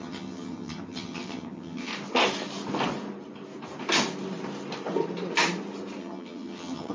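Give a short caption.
Light clicks and knocks of tableware at a meal.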